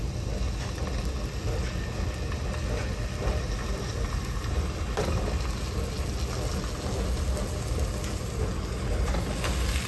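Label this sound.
frying food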